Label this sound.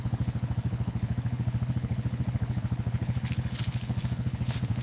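ATV engine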